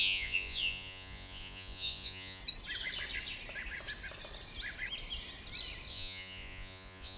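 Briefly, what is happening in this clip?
Several songbirds singing together.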